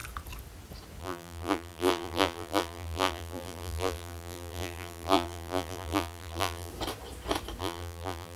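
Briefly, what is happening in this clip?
Close-miked chewing and biting of raw leafy greens and vegetables, a steady run of many short, crisp crunches.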